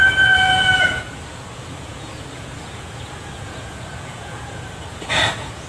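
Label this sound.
rooster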